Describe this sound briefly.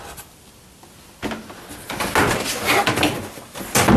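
Cardboard box and packaging being handled while the blender is worked out of it: scattered knocks and scrapes.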